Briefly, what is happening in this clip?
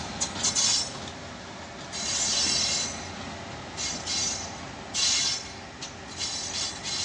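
Bombardier BR 187 electric locomotive rolling past on the station tracks with a steady rumble.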